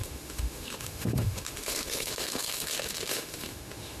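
Foil blind-bag packet crinkling and rustling as it is cut open with scissors and pulled apart, densest from about a second in until near the end, with a short low bump of handling about a second in.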